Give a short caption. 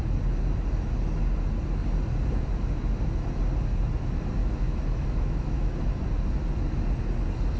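Steady cabin noise of an Airbus A321 on approach, a deep rush of airflow and engine drone heard from a window seat.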